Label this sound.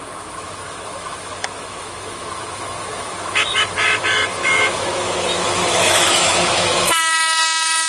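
train horn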